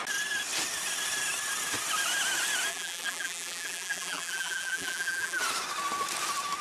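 Electric motor and gearbox of an RC scale off-road truck whining, the pitch wavering with the throttle and dropping lower about five and a half seconds in. There are a few short clicks.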